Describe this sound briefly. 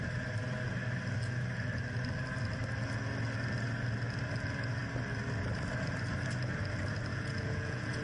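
Jeep Wrangler JKU Rubicon driving steadily uphill through soft, churned sand, heard from beneath the vehicle.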